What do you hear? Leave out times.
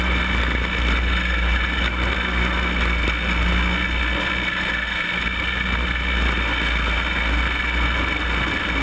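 Cub Cadet mower's engine running steadily while mowing grass, with the cutting deck's blades turning.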